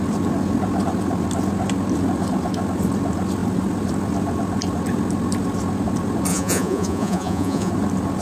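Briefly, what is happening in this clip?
A steady motor hum, like a room fan running, with scattered small clicks of someone eating by hand from a steel plate: chewing, lip smacks and fingers on metal.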